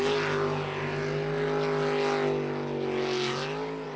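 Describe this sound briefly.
Jet sprint boat's engine running hard through a race run, its pitch dipping and climbing again several times as the throttle comes off and goes back on.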